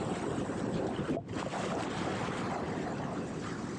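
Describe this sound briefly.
Whitewater of a river rapid rushing steadily.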